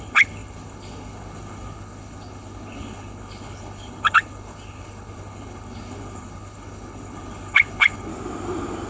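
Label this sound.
bird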